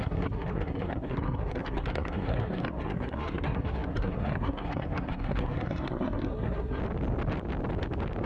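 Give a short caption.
Wind rushing over the microphone with the steady rumble of a moving pickup truck, heard from its open bed.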